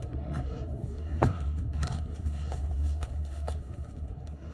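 Hex screwdriver turning the motor-mount screws into the plastic mounts on a Traxxas X-Maxx chassis: scattered light clicks and scrapes of the tool in the screw heads, over a steady low hum.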